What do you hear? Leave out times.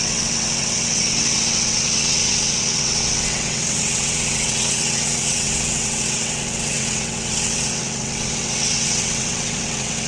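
Two electric sheep-shearing machines running: overhead motors with a steady hum, and a high buzz from the handpieces' cutters working through the fleece.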